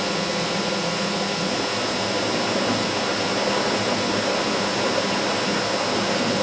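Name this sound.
washing machine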